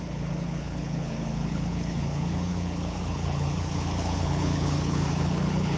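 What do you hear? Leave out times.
Engine of a Feucht OB100 self-propelled harvester running steadily as the machine drives slowly over concrete, a low, even hum that grows slightly louder as it comes closer.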